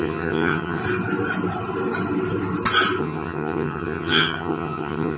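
Flat metal spatula scraping against the dosa pan as a ragi dosa is worked loose and folded, with two short, sharp scrapes about two and a half and four seconds in, over a steady low hum.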